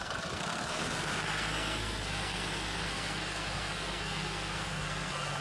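John Deere 5310 tractor's diesel engine running steadily while the tractor drives a rotary tiller (rotavator) through the field.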